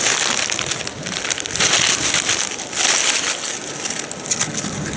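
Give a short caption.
Dry leaf litter and grass rustling in irregular bursts with small clicks, as a hand parts the forest floor around a mushroom.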